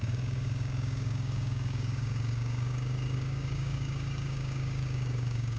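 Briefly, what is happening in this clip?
Polaris ATV engine running under the rider.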